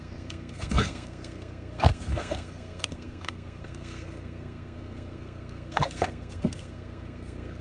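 A few short crunching sounds of movement in deep snow, over a steady low hum.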